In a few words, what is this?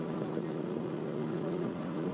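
fire pump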